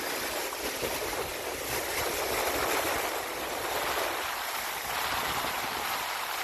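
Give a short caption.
Rough sea rushing and churning along a small trimaran's hulls and through its foaming wake, swelling and easing with the waves, with some wind noise.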